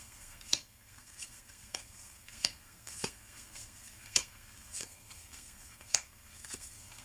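Playing cards being laid one at a time onto a pile as they are counted out: about a dozen faint, irregular card clicks and snaps.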